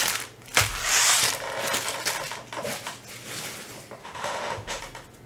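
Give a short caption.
Silver foil wrappers of Topps Finest baseball card packs being torn open and crinkled by hand, one pack after another.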